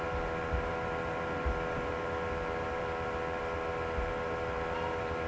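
Steady electrical hum and buzz, several fixed tones over a faint hiss, with a few soft low thumps, the strongest near the end.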